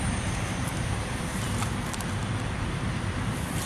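Steady road-traffic noise: an even low rumble with hiss, with no distinct events.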